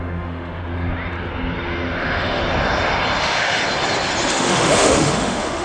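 A pair of Sukhoi Su-25 attack jets flying low overhead with their twin turbojets running. The jet noise builds steadily to a peak about four and a half seconds in, then falls away with a high whine that drops in pitch as they pass.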